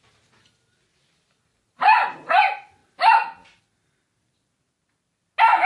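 Beagle puppy barking at a cat: three short barks in quick succession, then after a pause a longer bark whose pitch wavers up and down.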